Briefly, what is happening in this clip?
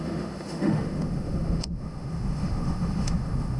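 Baitcasting reel being cast and reeled in.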